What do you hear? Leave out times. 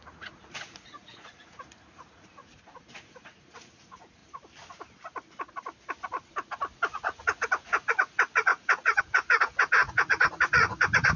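Chukar partridge calling.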